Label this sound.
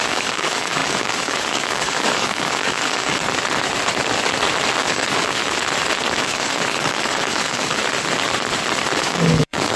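rain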